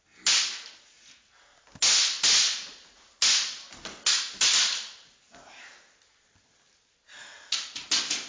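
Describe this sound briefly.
Wooden practice swords clacking together in a sparring exchange.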